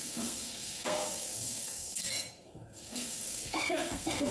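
A utensil stirring and scraping in a pot of simmering fish stew, with a few sharp knocks against the pot over a steady cooking hiss. The sound drops away briefly about halfway through.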